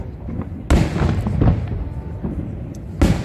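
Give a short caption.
Aerial firework shells bursting.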